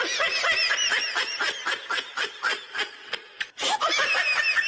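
A person laughing in a rapid run of high-pitched giggles, about four or five a second, with a brief pause a little after halfway.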